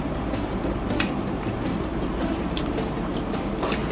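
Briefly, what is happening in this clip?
Close-miked wet chewing of pork ribs and rice.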